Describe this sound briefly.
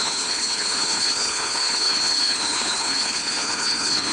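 Oregon PowerNow 40-volt battery chainsaw cutting a fallen log. The electric motor's high whine dips in pitch as the chain bites and winds down each time the trigger is released.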